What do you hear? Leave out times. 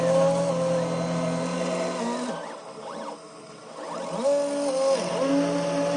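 Home-built CNC mill cutting aluminium with an end mill: a motor whine that glides up and down in pitch as the cutter moves, over the cutting noise.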